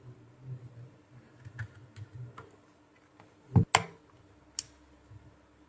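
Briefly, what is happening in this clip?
Plastic opening picks prying round the edge of an Infinix phone's housing: a series of sharp plastic clicks at irregular intervals as the retaining clips snap loose, with softer scraping between.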